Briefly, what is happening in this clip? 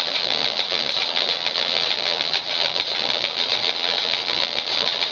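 Motorized 4-foot sheet-metal guillotine shear running, its electric motor and belt-driven flywheel turning with a steady, fast rattle.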